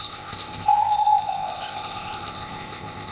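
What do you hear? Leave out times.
Night ambience: insects chirping in quick repeated pulses throughout.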